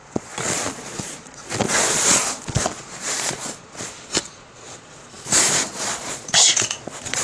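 Handling noise: irregular clicks, knocks and brief rustles as hands move plastic LEGO figures and the phone, the loudest rustles about one and a half and six and a half seconds in.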